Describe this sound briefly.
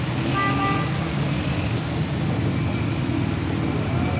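Street traffic on a rain-flooded road: car engines and tyres running through water over a steady wash of noise.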